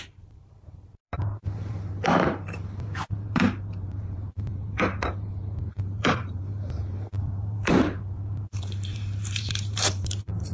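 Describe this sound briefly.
Kitchen cooking sounds: a series of sharp knocks.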